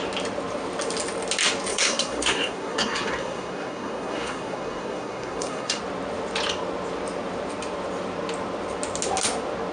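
Snow crab leg shells cracking and snapping as they are broken open and the meat is pulled out by hand, close to the microphone. There is a cluster of sharp cracks in the first three seconds, a few scattered ones after, and another group near the end.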